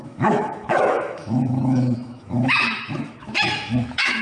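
Corgis barking at play, an adult and a puppy: about five sharp barks, with low growling between them.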